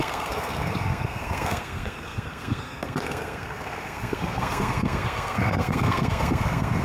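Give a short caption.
Stunt scooter on a concrete skate bowl: wheels rolling with a rough rumble and the deck knocking on the coping.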